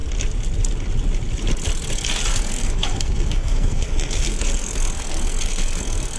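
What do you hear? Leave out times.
Carraro 062 road bike rolling over a rough concrete path on narrow 25 mm road tyres: steady tyre rumble with irregular small rattles and clicks over the bumps, and wind rumbling on the microphone.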